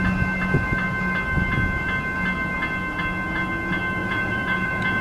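Level crossing warning bell ringing at about three strikes a second, falling silent near the end, over the low rumble of a Comeng electric suburban train on the line.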